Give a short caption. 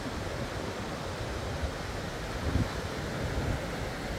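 Steady rush of falling and running water from the Iffigfall waterfall and a rocky mountain stream. A few brief low thumps of wind buffet the microphone.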